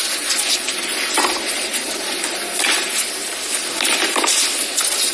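Tennis ball struck back and forth by rackets in a rally: a series of sharp pocks about every one and a half seconds over a low crowd hush.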